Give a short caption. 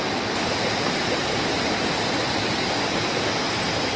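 Shallow rocky mountain stream rushing over stones close by: a steady, unbroken rush of running water.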